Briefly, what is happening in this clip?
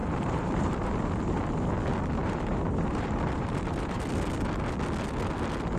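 Gale-force storm wind buffeting the microphone in heavy gusts, over a rough sea with waves breaking on the shore.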